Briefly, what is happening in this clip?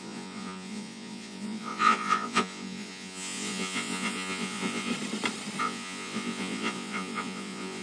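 A tortilla wrap sizzling on a hot ridged grill pan.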